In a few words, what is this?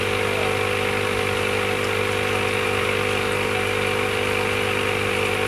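aquarium pump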